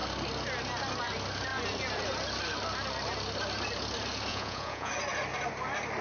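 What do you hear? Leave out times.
Tractor engine running steadily with a low hum, under people's voices talking.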